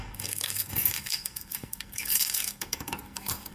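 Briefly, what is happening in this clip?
Irregular handling sounds: keys jangling among scattered clicks, knocks and rustles, with a metal lever door handle being worked.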